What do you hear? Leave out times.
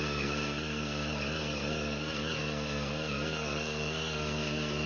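Ching Yee CY80 mini rotary tiller's 5 hp engine running steadily under load as its six rotary tilling blades dig into the soil, the engine note wavering slightly as the tines bite.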